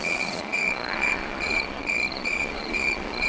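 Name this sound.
cricket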